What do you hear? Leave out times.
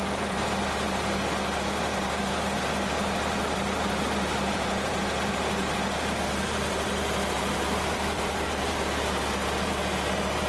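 John Deere 4230 tractor's six-cylinder diesel engine running steadily, a continuous mechanical rumble with a steady low hum.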